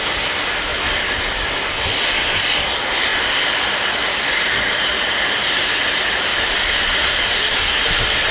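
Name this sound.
steam locomotive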